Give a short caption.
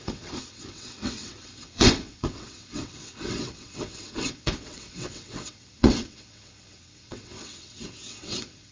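Chalk writing on a blackboard: a string of faint short taps and scratchy strokes.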